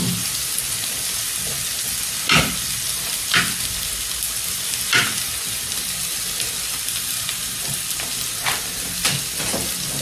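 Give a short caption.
A spoon stirring, scraping and clinking against a small pan of curd cheese.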